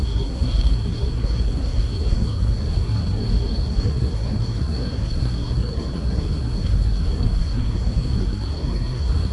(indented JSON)
{
  "title": "中科西區水塔, Xitun Dist., Taichung City - Subtle whine",
  "date": "2017-10-09 19:27:00",
  "description": "Subtle whine, Traffic sound, Binaural recordings, Sony PCM D100+ Soundman OKM II",
  "latitude": "24.20",
  "longitude": "120.60",
  "altitude": "243",
  "timezone": "Asia/Taipei"
}